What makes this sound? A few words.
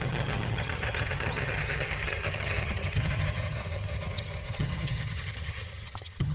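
soundtrack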